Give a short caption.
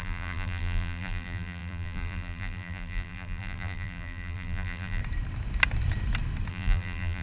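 Santa Cruz Tallboy LTc mountain bike descending a dirt singletrack at speed: tyres running over packed dirt and roots, the bike's chain and frame rattling over bumps, and wind buffeting the microphone as a heavy rumble.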